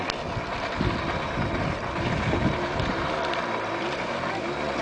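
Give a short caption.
Kawasaki JS300 stand-up jet ski's two-stroke twin running at a distance, its revs rising and falling as it carves turns on the water.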